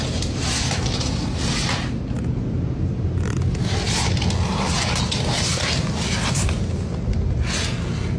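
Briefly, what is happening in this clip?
An iguana's claws scratching and scraping on a hard floor as it walks, in irregular strokes.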